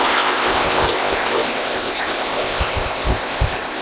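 Shallow, clear stream running over stones, a steady rush of water. A few soft low thumps come about three seconds in.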